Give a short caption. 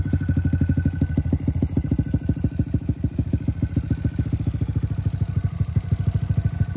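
2022 Honda Grom SP's single-cylinder four-stroke engine idling steadily through a Yoshimura RS-9T full-titanium dual exhaust: a fast, even train of exhaust pulses with no revving.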